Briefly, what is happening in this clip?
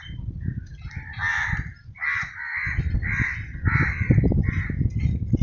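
Harsh bird calls repeated over and over, each call short and coarse, coming in quick runs with brief gaps. Stretches of low rumble lie under them at times.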